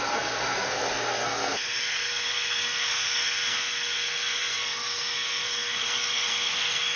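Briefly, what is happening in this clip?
Handheld blow dryer running steadily, rough-drying damp hair with a steady whooshing blow and a constant motor whine.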